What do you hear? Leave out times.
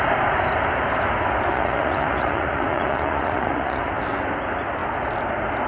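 Airplane passing, a loud steady rush of engine noise that slowly fades away.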